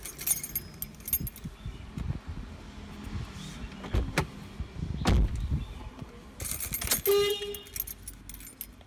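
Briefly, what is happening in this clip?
Car keys jangling on their ring while the ignition key is turned on and off over and over in a Toyota Fortuner's ignition lock.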